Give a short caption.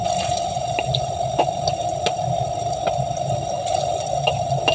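Breaded pili pieces deep-frying in hot oil in a wok.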